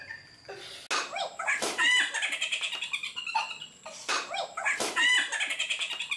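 Boys laughing hard in high-pitched, squealing peals that come in repeated bursts, with a few sharp knocks mixed in.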